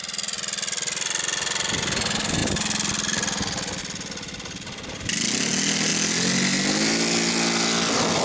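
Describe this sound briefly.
Hangar 9 Van's RV-4 RC model plane's motor and propeller in flight, the pitch rising and falling as it passes.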